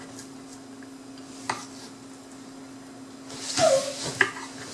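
Steady low hum of kitchen room tone, with a single click about one and a half seconds in. Near the end comes a brief cluster of clatter and rustle as chopped cucumber is dropped into a small bowl of sweet chili dipping sauce.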